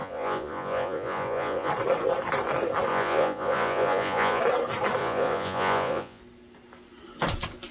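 A household pet's drawn-out vocal cry, wavering for about six seconds and then breaking off, with a short burst of it near the end.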